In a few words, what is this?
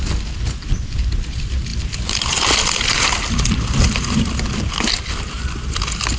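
dry leaves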